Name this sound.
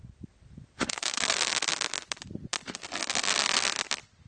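fireworks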